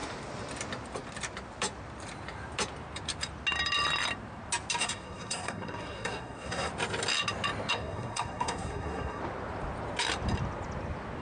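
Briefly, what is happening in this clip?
Irregular metal clicks and clanks of a floor jack being pumped and a steel jack stand being worked loose under a car, with a few short metallic squeaks.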